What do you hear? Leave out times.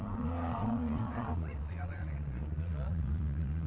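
Low, steady rumble of 4x4 engines running.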